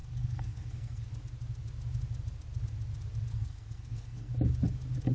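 A barn owl shifting inside a wooden nest box: a few short, soft taps and scrapes about four and a half seconds in, over a steady low hum.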